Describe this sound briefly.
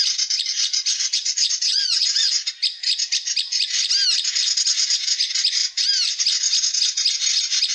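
A lure recording of small songbirds used for trapping small birds.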